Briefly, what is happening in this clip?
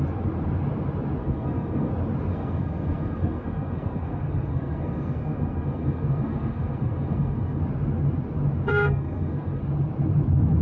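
Steady road and engine noise inside a Tata Punch's cabin at highway speed.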